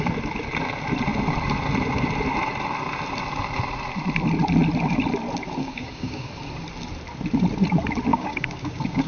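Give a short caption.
Scuba diver breathing through a regulator underwater.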